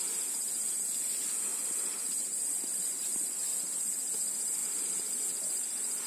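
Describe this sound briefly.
Steady, high-pitched chirring of an insect chorus.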